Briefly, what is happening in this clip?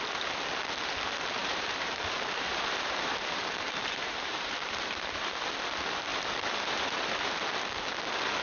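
Steady heavy rain, an even hiss and patter.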